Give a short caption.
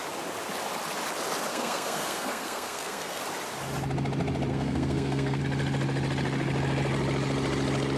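Rushing water ambience of surf and waves.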